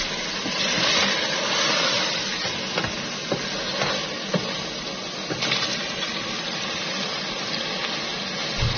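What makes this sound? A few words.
sizzling curry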